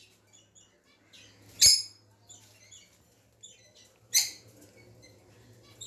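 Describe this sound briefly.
Small cage birds chirping and fluttering.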